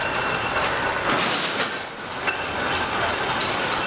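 Selfaktor (self-acting spinning mule) running under electric drive, a loud, steady mechanical clatter, with a brief hiss about one and a half seconds in. The spun yarn is being wound onto the spindles.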